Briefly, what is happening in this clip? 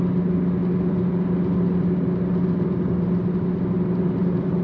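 Steady drone of a car driving at a constant speed, heard from inside the cabin: a low, even hum of engine and road noise.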